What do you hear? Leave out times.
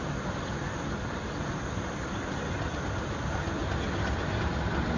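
Diesel locomotive of an Albanian Railways train, a ČKD T669-type, running as the train pulls out of the station.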